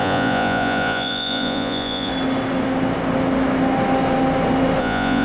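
TTC T-1 subway train running along the station platform, a steady rumble of wheels on rail with a motor hum. A brief high-pitched squeal comes in about a second in.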